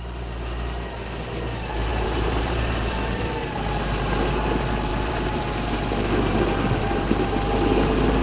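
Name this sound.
tractor engine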